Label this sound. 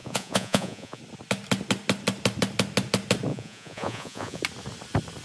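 hammer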